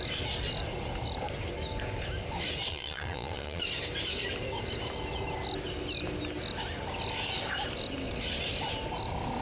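Daytime bushveld ambience: several birds chirping and calling throughout, with short held calls repeating every second or two, over a steady low rumble.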